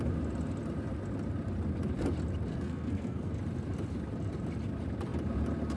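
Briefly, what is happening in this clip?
Vehicle engine running steadily as it drives, heard from inside the cab.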